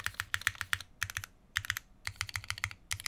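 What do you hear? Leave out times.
Typing on a Keycult No. 1 Rev 2 tenkeyless mechanical keyboard with lubed ZealPC Tealios linear switches, a full aluminum plate and GMK keycaps.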